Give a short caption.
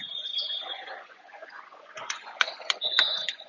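Basketball play on a gym floor: the ball bouncing and sneakers squeaking.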